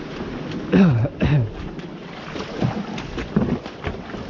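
A man's two loud, short exclamations sliding down in pitch about a second in, then a few shorter breaths, over the steady wash of surf and wind buffeting the microphone while he runs across wet rocks between waves.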